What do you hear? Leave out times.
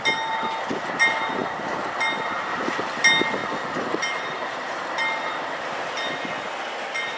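CSX diesel freight locomotive's horn sounding three blasts.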